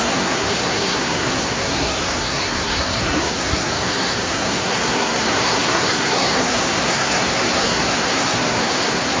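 Steady wind noise over a forested hillside, with a brief low bump from the wind on the microphone as the sound begins. A faint high buzz comes and goes above it.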